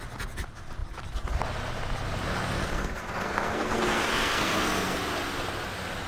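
Chevy pickup truck driving along a gravel road, engine and tyres on gravel growing louder to a peak about four and a half seconds in, with the engine pitch rising then falling as it nears and passes, then easing off.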